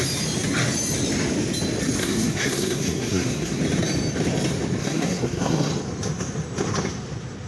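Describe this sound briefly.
Freight train cars rolling steadily past, a loud rumble of steel wheels on rail with repeated knocks and clacks.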